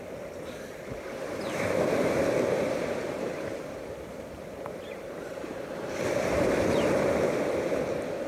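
Sea waves breaking and washing up the beach, swelling twice about four to five seconds apart and ebbing in between.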